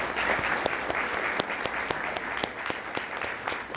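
Audience applauding, the clapping dense and even and starting to thin out near the end.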